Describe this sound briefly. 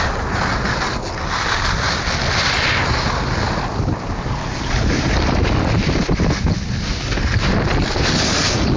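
Wind rushing over an action camera's microphone while it moves fast down a ski slope, mixed with the hiss and scrape of edges on packed snow.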